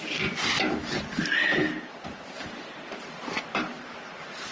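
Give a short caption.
A van's hand-cranked jack being wound up under a trailer as it takes the load.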